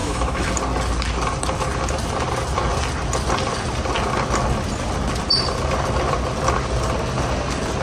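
Store ambience heard while walking through a large retail store: a steady low rumble with faint scattered clicks, and one short high chirp a little past halfway.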